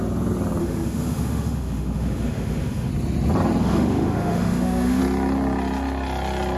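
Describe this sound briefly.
An ATV engine running under throttle while riding.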